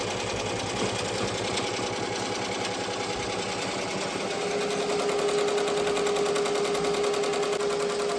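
Ricoma multi-needle commercial embroidery machine stitching at speed: a fast, steady rattle of needle strokes. About halfway through, a steady hum joins the rattle.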